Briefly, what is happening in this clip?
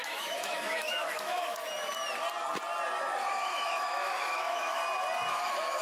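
Concert audience cheering: many voices shouting and whooping over each other, with scattered hand claps.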